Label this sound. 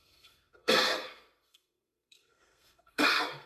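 cough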